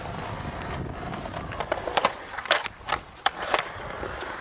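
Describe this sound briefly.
Skateboard wheels rolling over skatepark concrete, a steady rumble broken by a scatter of sharp clacks from the board.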